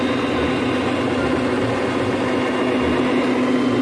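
Counter-rotating brush (CRB) carpet machine running steadily with an even hum, its brushes agitating the high-pH pre-spray into the carpet.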